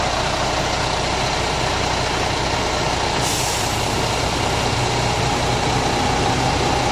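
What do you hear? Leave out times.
MAN TGS truck's diesel engine idling steadily with the air-conditioning compressor running, during a refrigerant recharge.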